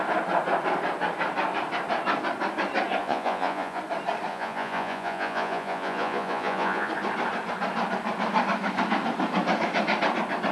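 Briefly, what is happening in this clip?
Great Western steam locomotive approaching and passing with its train of coaches.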